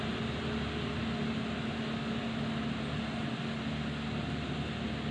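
Diesel engine of a Dongfeng logging truck loaded with acacia logs, running steadily under load as the truck creeps along a dirt forest track.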